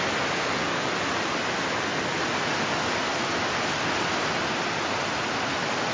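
Heavy tropical downpour, rain pouring down in a steady, even hiss.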